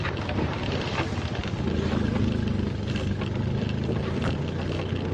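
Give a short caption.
ATV or UTV engine running while the machine drives over a rough, rocky trail, with constant rattling and knocking from the vehicle and stones under the tyres.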